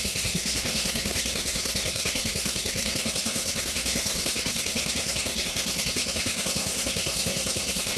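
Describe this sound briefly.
Old Petter stationary diesel engine running steadily, with a fast, even beat of firing strokes.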